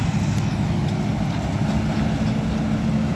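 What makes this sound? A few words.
garbage truck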